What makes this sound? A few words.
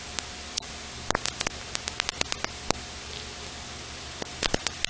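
film crackle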